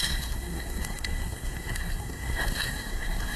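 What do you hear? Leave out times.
Perforated metal sand scoop knocking against a floating sifter as it is emptied.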